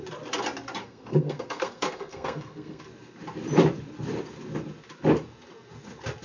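Metal parts of a Micromatic portable gas stove being handled and fitted: scattered clinks and knocks of the burner ring and fittings against the steel frame, with two louder knocks about three and a half and five and a half seconds in.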